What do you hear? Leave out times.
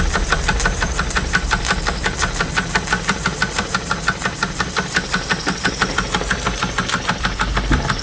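Small Wilesco toy steam engine running steadily: a fast, even beat of steam exhaust with a constant hiss.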